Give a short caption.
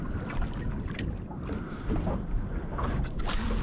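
Wind buffeting the microphone over water around a small boat.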